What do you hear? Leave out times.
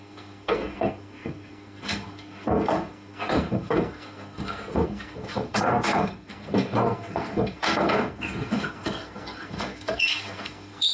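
Wooden knocks and clatter as a plywood stand's leg is handled and set in place.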